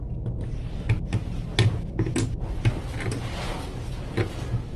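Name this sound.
motor housing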